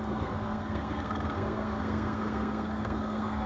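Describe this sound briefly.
Seibu Railway electric train running along the line, heard from inside the front car: a steady hum with a constant low rumble of wheels on track.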